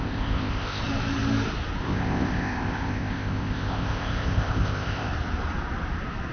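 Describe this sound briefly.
Street traffic: a steady low rumble of cars on the road.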